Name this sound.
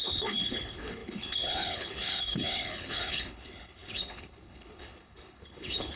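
cow bell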